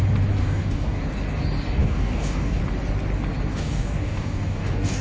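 Steady low outdoor rumble, with a low hum in the first second and a few faint ticks.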